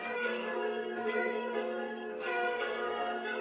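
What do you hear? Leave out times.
Church bells cast by Ulrich & Weule of Apolda, swinging and ringing together in a continuous peal that calls to a church service.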